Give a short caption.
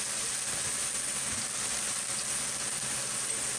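Onions and a freshly added paste frying in hot oil in a pan, a steady sizzling hiss with fine crackle.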